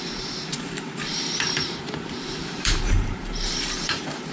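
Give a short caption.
Click-type torque wrench ratcheting in short strokes, with many sharp clicks, as the water pump cover bolts are rechecked at 15 foot-pounds. Occasional low thumps from handling.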